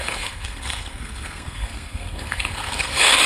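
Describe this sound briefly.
Snowboard sliding over snow.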